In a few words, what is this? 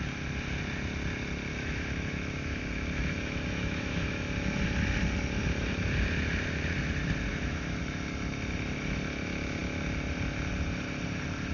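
motorcycle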